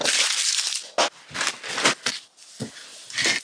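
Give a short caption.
Small hard objects clinking and knocking as they are put down and moved about on a stone desktop, with a tissue rustling as it wipes.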